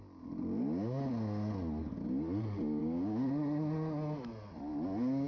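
KTM EXC 300 two-stroke enduro motorcycle engine revving up and down under way. The revs climb and fall several times, hold high through the middle, and drop off near the end.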